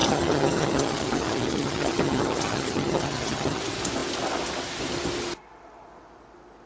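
Dense rushing noise with scattered sharp crackles, cutting off suddenly about five and a half seconds in to near silence.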